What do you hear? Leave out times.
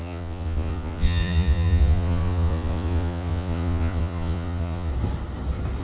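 Container freight wagons rolling past on the rails with a steady rumble and wheel clatter.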